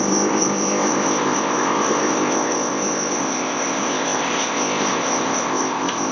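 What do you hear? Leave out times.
Crickets chirping in a steady, high, evenly pulsed trill over a constant background hiss.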